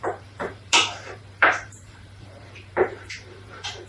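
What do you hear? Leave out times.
A spoon knocking and scraping against a frying pan while stirring, about ten light, irregular clicks and taps.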